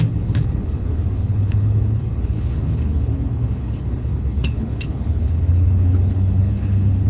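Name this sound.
cable tie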